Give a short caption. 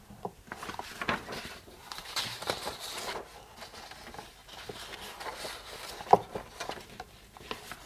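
Scattered clicks, knocks and rustling of tools being handled and sorted at a steel tool chest.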